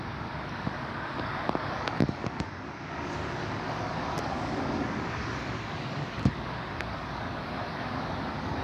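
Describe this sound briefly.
Road traffic passing: car engines and tyre noise swelling and fading as vehicles go by.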